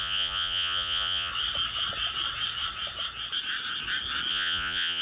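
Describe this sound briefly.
A dense chorus of many frogs croaking together, a continuous mass of rapid pulsed calls.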